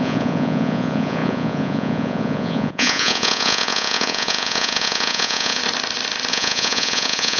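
Deca Decastar 150E MIG welder's arc crackling under gas shielding for about five seconds, starting about three seconds in, then two or three short crackling bursts near the end as the arc is restruck and stopped. The wire feed is a little too high for this power setting, the welder thinks.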